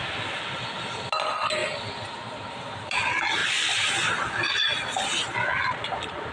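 A metal ladle stirring thick rajma curry in a stainless steel pan, scraping and clinking against the pan's sides and bottom over a faint steady hiss. Two sharp clinks come about one and a half seconds in, and the busiest stirring falls in the second half.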